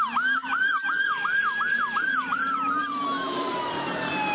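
Police car sirens: one in a fast yelp, rising sweeps about three a second, which fades out about three seconds in, and a second holding a steady wail that slowly falls in pitch over the last couple of seconds and swoops back up at the end.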